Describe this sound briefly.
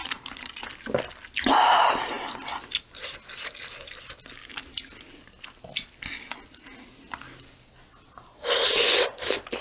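Close-miked eating: wet chewing and mouth sounds from a person eating spicy braised chicken stew with intestines, with four louder bursts as spoonfuls of food and sauce go into the mouth.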